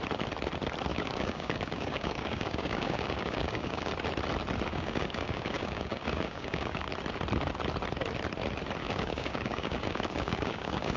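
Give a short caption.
Heavy rain falling steadily, splashing on wet pavement and pattering on a clear plastic umbrella overhead. A dense, even hiss of drops with no let-up.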